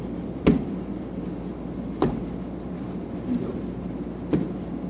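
Three sharp knocks, a second or two apart, over a steady low hum.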